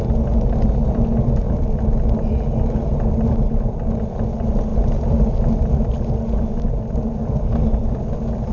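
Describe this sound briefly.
Steady wind and road noise on a bicycle's handlebar-mounted action camera as the bike rolls along at speed.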